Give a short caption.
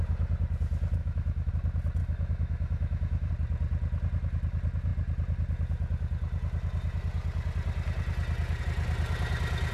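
Cruiser motorcycle engine idling steadily with an even, pulsing exhaust beat, running smoothly in about 20°F cold.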